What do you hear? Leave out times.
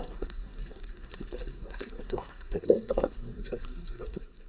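Underwater reef sound heard through a camera housing: a constant crackle of sharp clicks, typical of snapping shrimp on a coral reef, over muffled water movement.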